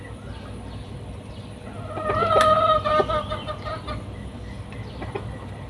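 A chicken clucking in a quick run of short calls for about two seconds, starting about one and a half seconds in.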